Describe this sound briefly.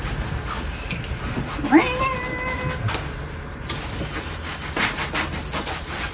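Round wax brush scrubbing soft wax into a fabric chair seat: faint, quick scratchy strokes.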